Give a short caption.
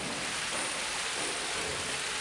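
Artificial waterfall: water running down sculpted rock steps and splashing into a shallow pool.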